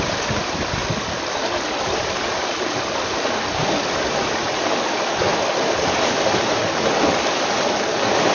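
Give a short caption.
Steady rain, an even hiss of falling water without a break.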